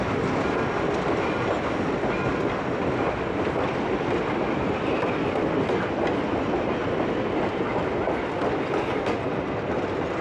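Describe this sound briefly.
Railroad coaches of a steam-hauled train rolling across a wooden trestle, their wheels clicking over the rail joints.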